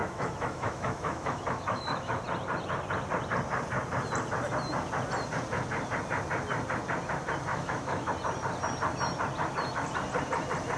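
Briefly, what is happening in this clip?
Norfolk & Western 611, a Class J 4-8-4 steam locomotive, working hard out of sight with its exhaust chuffing in an even rhythm that gradually quickens, over a steady hiss of steam.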